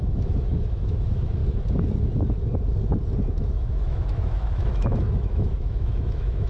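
Wind buffeting the microphone of a moving bicycle rider, a steady low rumble with a few light ticks scattered through it.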